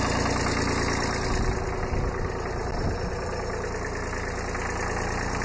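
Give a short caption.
Kubota B7100 compact tractor's small three-cylinder diesel idling steadily.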